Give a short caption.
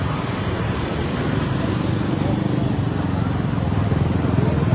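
Motorbike and scooter traffic.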